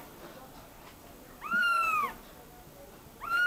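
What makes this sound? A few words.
kitten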